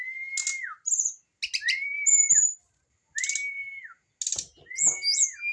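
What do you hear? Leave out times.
Brown-chested jungle flycatcher calling: a busy run of short, sharp chirps and twitters.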